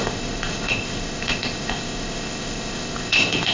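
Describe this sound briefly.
A wrench and threaded metal pipe fittings under a wall-mounted gas boiler clicking and clinking as the connections are loosened and unscrewed to disconnect the boiler. Scattered sharp clicks, with a few denser clusters of them.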